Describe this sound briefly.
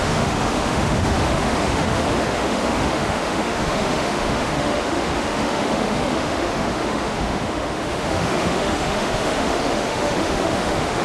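Baltic Sea surf washing onto a wide sandy beach, a steady rushing noise.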